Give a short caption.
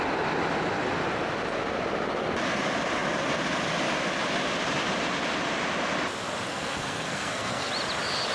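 Ocean surf washing on a rocky shore, a steady hiss of water noise.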